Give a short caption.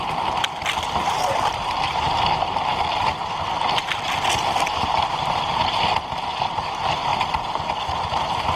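Old Town Vapor kayak hull pushing through thin broken lake ice: a steady rushing, gurgling wash of water, with frequent small clicks and crackles of ice pieces against the hull.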